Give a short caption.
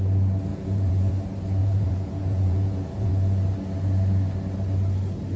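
Radial piston engines and propellers running, heard from inside the aircraft cabin.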